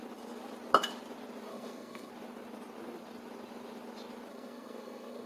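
Water quietly poured from a plastic measuring cup into a blender cup, with one sharp clink a little over half a second in. A faint steady hum runs underneath.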